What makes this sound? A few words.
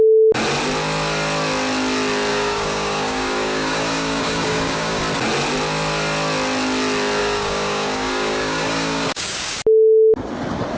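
sound effect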